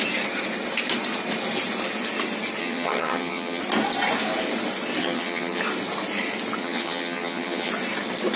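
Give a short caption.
Gram-flour-battered brinjal slices frying in hot oil in a pan, a steady sizzle, with about five sharp clinks of metal tongs on the pan and plate as the fried pieces are lifted out.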